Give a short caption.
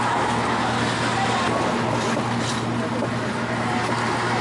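Street background noise: steady traffic and a constant low machine hum.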